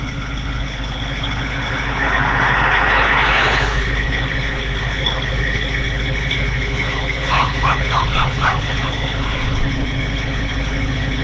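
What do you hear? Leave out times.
1979 International Scout II's engine idling steadily.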